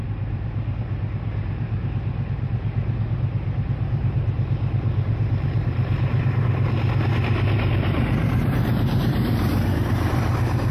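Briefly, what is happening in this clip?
Two Alco streamliner diesel locomotives running as they approach, with a steady low throb.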